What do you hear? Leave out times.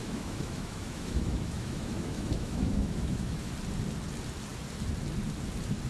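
Thunder rumbling over a steady hiss of rain.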